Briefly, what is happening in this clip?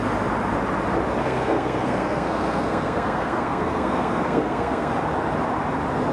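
Steady rushing of water pouring down a canal lock's stepped overflow weir, with a low steady engine hum from construction machinery under it.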